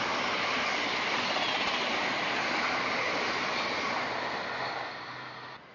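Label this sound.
passenger train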